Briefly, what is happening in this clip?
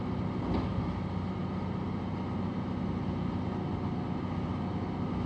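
CAT 955 track loader's diesel engine running steadily, with a deep low rumble that swells and fades a few times.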